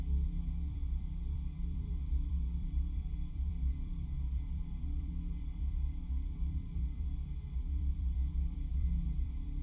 resonance inside a hollow steel gatepost in an isolated yark in telliskivi, tallinn
Tallinn, Estonia, 20 May 2010